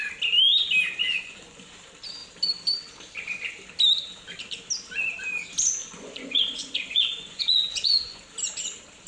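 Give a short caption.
Chestnut-capped thrush (anis kembang) singing: short bursts of quick, varied chirping notes, one after another, with a few longer pauses.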